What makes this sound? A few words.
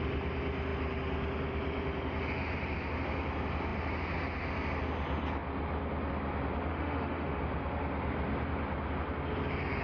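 excavator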